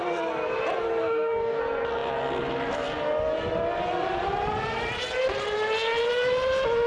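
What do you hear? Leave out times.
Formula One cars accelerating through the gears, the engine pitch climbing and dropping back with each quick upshift, several cars overlapping.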